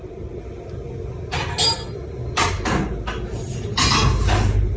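A young calico cat's paws scuffling and tapping on a wooden floor as it rears up and swats at a finger: a handful of short scrapes and taps, the loudest about four seconds in.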